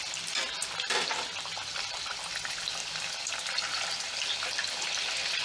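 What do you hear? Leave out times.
Samosas sizzling and crackling as they deep-fry in hot oil in a steel kadhai, starting suddenly as they go into the oil.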